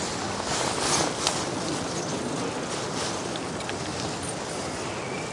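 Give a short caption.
Steady rush of wind and tyre noise from an e-scooter rolling along a paved path, with a few faint clicks.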